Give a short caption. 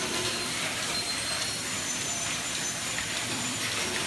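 Professional egg-cracking and separating machine running: conveyors and the rotating cracker's arms clatter steadily over a constant hiss, with frequent irregular clicks and short high squeaks.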